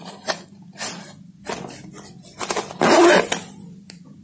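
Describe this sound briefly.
Zip on a clear plastic travel pouch being run open and shut in three short bursts.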